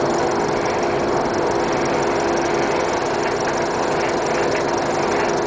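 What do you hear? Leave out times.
The Detroit Diesel Series 50 four-cylinder diesel engine of a 1996 NovaBUS RTS transit bus running.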